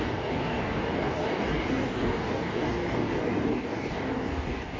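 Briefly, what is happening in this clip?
KRL commuter electric train running past close by along the platform: a steady rush of wheel and body noise, with a motor whine that rises slowly in pitch as the train gathers speed.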